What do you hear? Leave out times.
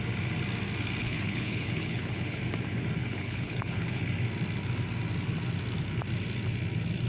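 Fiat 640 tractor's diesel engine running steadily under load, driving a straw chopper that cuts wheat stubble into chaff.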